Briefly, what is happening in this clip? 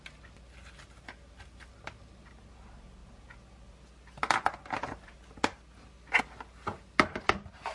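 Plastic lunch containers being handled and set down on a countertop, lids pressed shut.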